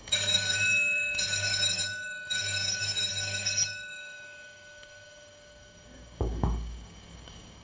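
Electric school bell ringing in three bursts with short breaks, switched from a wall switch, stopping about three and a half seconds in. A dull thump near the end.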